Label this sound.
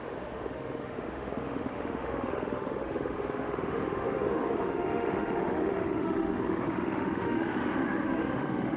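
helicopter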